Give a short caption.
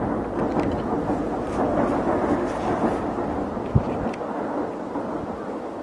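Rumble of a train rolling on rails: new KiHa 5000 diesel railcars being hauled by a DE10 diesel locomotive, fading as the train moves away.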